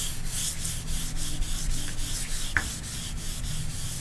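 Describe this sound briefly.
Marker being wiped off a glass lightboard.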